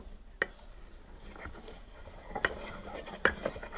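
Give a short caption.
Hand work on the metal and wooden parts of an old rusty coffee grinder: scattered metallic clinks and knocks.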